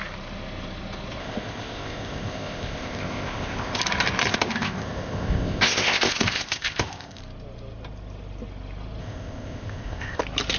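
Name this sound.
crushed plastic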